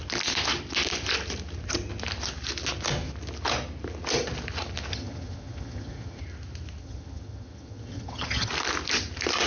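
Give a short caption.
Hands kneading and squeezing thick slime mixed with makeup and clay, giving sharp sticky crackles and pops. The crackling comes in runs.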